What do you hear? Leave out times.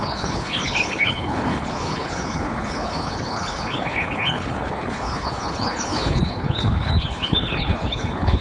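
Small birds chirping, short separate calls over and over, over a steady background hiss.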